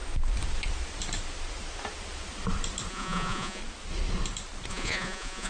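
A few faint, irregularly spaced computer mouse clicks over a low, steady background noise.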